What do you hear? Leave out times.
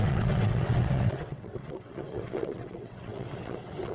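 Light aircraft's piston engine running as a floatplane taxis, a steady drone.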